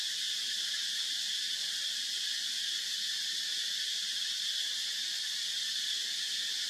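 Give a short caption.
Steady, loud, high-pitched drone of an insect chorus in the forest, unbroken and unchanging throughout.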